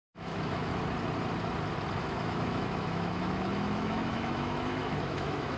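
A heavy vehicle's engine running steadily, with a low hum and one tone that slowly rises in pitch through the middle.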